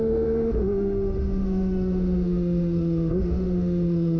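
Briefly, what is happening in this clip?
Kawasaki ZX25R's 250 cc inline-four through a DX Generation GPR aftermarket exhaust with the dB killer out, accelerating hard with three quickshifter upshifts in quick succession.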